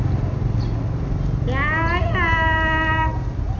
Speech > Solo speech
Woman sell broom say 'Chổi không?' Record use iPhone 7 Plus smart phone 2025.11.10 07:19